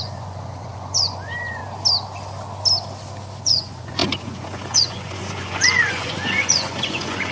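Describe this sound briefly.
Small songbirds calling in the surrounding trees.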